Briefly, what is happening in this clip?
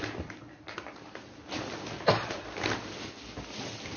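Wrapping paper and a plastic bag rustling and crinkling as a gift is torn open by hand and its contents pulled out, in a string of short, irregular crackles over a faint steady hum.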